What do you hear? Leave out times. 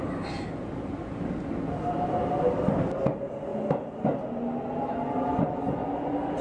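Electric subway train pulling out of a station: its motors whine in a rising pitch as it accelerates over the rolling noise of wheels on rail.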